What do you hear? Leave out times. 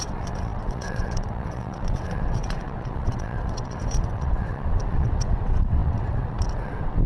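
Wind buffeting a body-mounted microphone, with scattered light metallic clicks of carabiners and quickdraws being handled on the rock.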